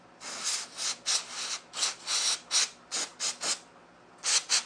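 Aerosol spray can fired through its red extension straw in a quick series of short hissing squirts, with a brief pause a little under four seconds in. It is blasting grime off a lawn mower engine's governor arm.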